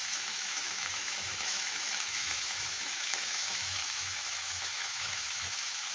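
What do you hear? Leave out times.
Cauliflower florets sizzling in hot mustard oil in an iron kadai, a steady hiss, with soft scrapes and knocks as a plastic spatula turns them.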